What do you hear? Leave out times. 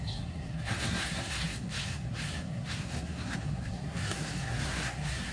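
Cloth rag rubbing beeswax polish into a wooden board, a soft scuffing hiss in repeated strokes with brief pauses, over a steady low hum.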